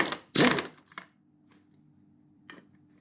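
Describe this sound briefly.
Pneumatic impact wrench hammering in three short bursts, undoing a left-hand-threaded nut. Faint clicks of metal parts being handled follow.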